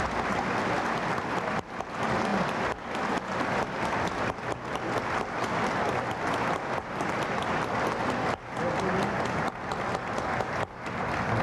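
Audience applauding: a sustained round of clapping that dies away at the end.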